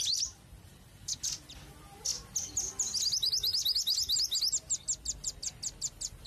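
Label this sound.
bird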